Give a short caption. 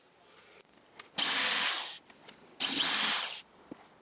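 Cordless drill running in bursts.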